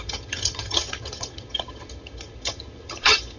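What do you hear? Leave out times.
Light clicks and rustles of a small metal heart-shaped springform ramekin being handled.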